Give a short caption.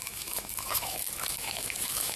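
A dog chewing and nibbling a soft homemade ube roll treat held out in a gloved hand: quiet, irregular clicks of chewing.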